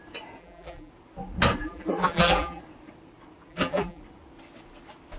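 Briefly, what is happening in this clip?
Scattered light clicks, taps and short rustles at irregular intervals, a dozen or so over the stretch, with brief quiet gaps between them.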